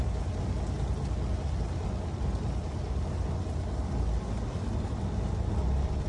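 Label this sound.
boat engine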